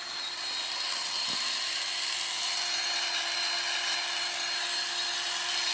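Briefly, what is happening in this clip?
Small corded electric cutting tool running steadily as it cuts lavender stems: a constant motor hum with a high whine over a hiss.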